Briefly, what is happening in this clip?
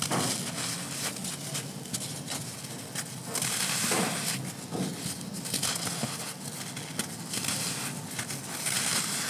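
Clumps of dry black sand crushed and crumbled by hand into a loose pile: an irregular run of gritty crunching and crackling.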